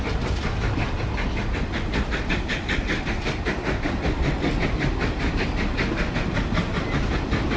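A train running, a steady hissing clatter with a fast, even beat.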